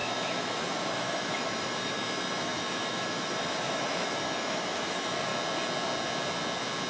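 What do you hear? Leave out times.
Steady low hiss with a faint electrical hum, the recording's background noise, with no other sound.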